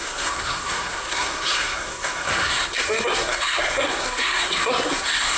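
Short chuckle-like vocal sounds, about four quick falling ones in a row about halfway through, over a steady rustle of paper being handled.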